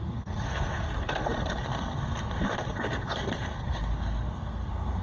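Skateboard wheels rolling over rough concrete, with sharp clacks of the board about a second in and again around two and a half seconds in.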